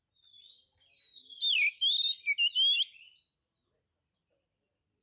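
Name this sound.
magpie-robin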